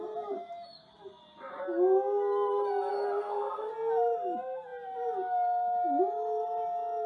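A Samoyed howling along with a wolf howling on a television. Two long, wavering howls at different pitches overlap: the lower one dips briefly in pitch several times while the higher one holds steady. There is a short lull about a second in.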